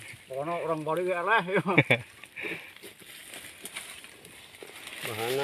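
A man's voice calling out with unclear words for about two seconds, then faint crackling and small clicks of dry leaves and twigs being disturbed in the undergrowth, before the voice comes back near the end.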